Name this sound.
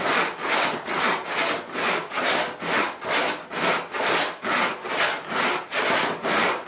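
hand saw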